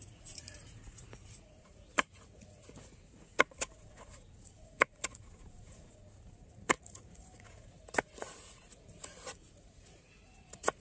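A knife chopping through a green gourd onto a wooden board: about nine sharp chops, irregularly spaced one to one and a half seconds apart. Faint bird calls repeat underneath.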